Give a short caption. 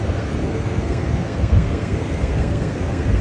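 River water rushing over a weir, a steady, even rushing noise.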